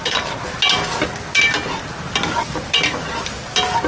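Scattered light clicks and crackles of a plastic vinegar bottle being handled and tipped over a glass jar.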